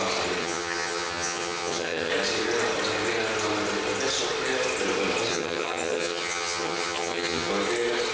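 Water running steadily from a tap into a sink.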